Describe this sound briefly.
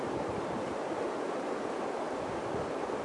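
Steady rush of shallow river rapids.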